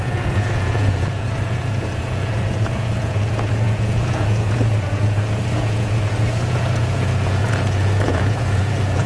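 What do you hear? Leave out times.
Citroën 2CV6's air-cooled flat-twin engine running steadily while the car drives along, heard from inside the open, doorless body.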